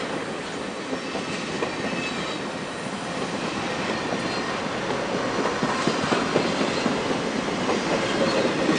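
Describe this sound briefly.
Passenger cars of a CSX office-car train rolling past at speed: a steady rumble with the clatter of steel wheels over the rail joints.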